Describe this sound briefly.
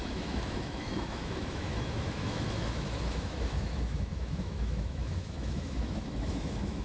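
Freight train boxcars and tank cars rolling past close by: a loud, steady rumble with wheels clattering over rail joints.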